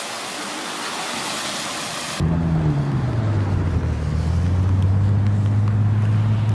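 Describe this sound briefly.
Road traffic on a wet highway: a steady hiss.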